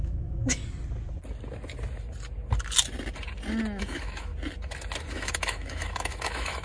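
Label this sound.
chewing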